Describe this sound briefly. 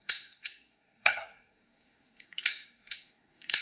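Metal Zippo-style lighter cases holding butane torch inserts being flicked open and snapped shut, with the inserts' flip mechanisms clicking: a string of about twenty sharp metallic clacks at irregular intervals.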